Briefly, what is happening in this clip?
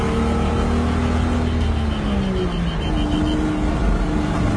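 Rally vehicle's engine running hard under load, heard from inside the cab over a rough rumble from the ride.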